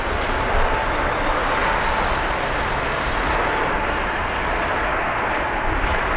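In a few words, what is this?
jet engine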